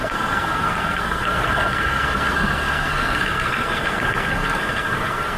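Suzuki Burgman 650 maxi-scooter under way, heard from the rider's seat: a steady blend of engine and riding noise with a constant high tone over it.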